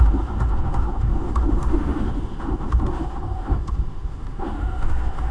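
Computer keyboard typing: scattered light key clicks over a low steady hum.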